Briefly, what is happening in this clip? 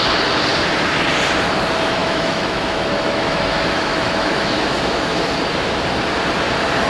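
Airbus A320neo airliner on final approach to landing, its jet engines giving a steady rushing noise with a faint steady whine.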